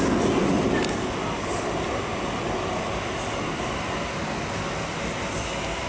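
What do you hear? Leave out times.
MTR C-Train electric metro train coming out of the tunnel with a rising rumble.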